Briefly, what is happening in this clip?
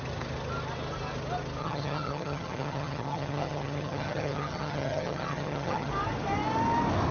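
Street ambience: a steady low engine hum under scattered distant voices.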